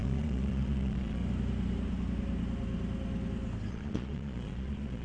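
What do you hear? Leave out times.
Mercedes Unimog U1700L truck's diesel engine running steadily as the truck crawls down a steep dirt track, held back on its exhaust brake.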